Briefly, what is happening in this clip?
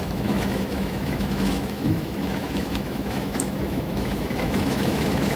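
Heavy thunderstorm rain falling steadily, heard from indoors through a rain-spattered window, with a light patter of drops.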